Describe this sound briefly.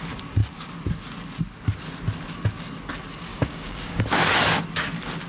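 Hands patting and pressing a filled Ossetian pie dough ball flat on a floured wooden board: a run of soft, dull thumps.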